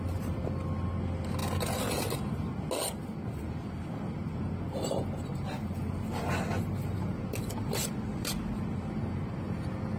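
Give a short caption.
Bricklaying work: scattered scrapes and sharp knocks of a trowel and bricks, two of the knocks louder than the rest. Under them runs a steady low rumble.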